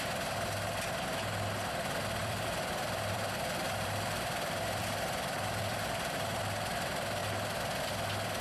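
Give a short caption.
Soil screening machine running steadily.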